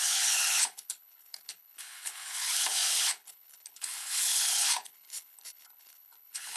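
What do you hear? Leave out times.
Cordless drill driver driving screws through a motor's steel mounting flange into a plywood base.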